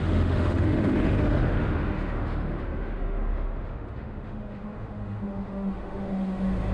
tandel, veianerstrooss, traffic
At the through road of the village. The sound of the dense traffic, starting with a bus that comes from the nearby bus station.
Tandel, Veianerstrooss, Verkehr
An der Durchgangsstraße des Dorfes. Das Geräusch von dichtem Verkehr, es beginnt mit einem Bus, der aus dem nahe gelegenen Busbahnhof kommt.
Tandel, Veianerstrooss, trafic
Sur la route qui traverse le village. Le bruit d’un trafic intense ; cela commence par un bus en provenance de la gare routière située à proximité.